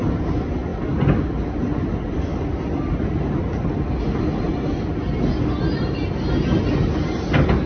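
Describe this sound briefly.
New York City 4 train subway car running, heard from inside the car: a steady loud rumble of wheels on track.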